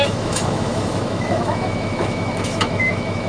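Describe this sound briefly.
Inside a Nissan Diesel Space Runner bus (KC-RM211GAN).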